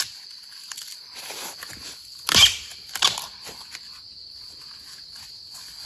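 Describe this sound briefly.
Footsteps and rustling in dry bamboo leaf litter while bamboo shoots are gathered by hand.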